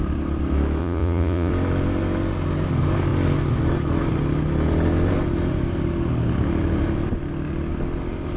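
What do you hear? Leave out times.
Yamaha TT-R125's single-cylinder four-stroke engine running under the rider on a dirt road, its pitch rising and falling with the throttle, with a few knocks from the rough surface. A steady high whine runs underneath.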